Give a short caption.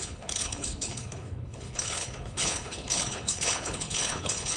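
Hand ratchet wrench clicking, stroke after stroke, as mounting bolts are tightened.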